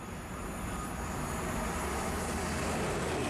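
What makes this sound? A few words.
train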